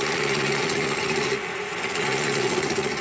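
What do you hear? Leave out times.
Wood lathe motor running with a steady hum while a hand-held turning chisel cuts into a spinning wooden table-leg blank, with a rough scraping noise of steel on wood.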